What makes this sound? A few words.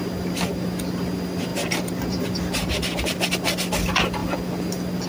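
fork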